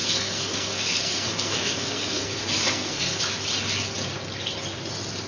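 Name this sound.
water tap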